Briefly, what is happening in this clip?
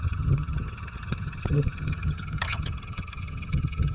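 Underwater sound picked up through a waterproof camera housing: low rumble and irregular knocks from water movement and handling over a steady hum.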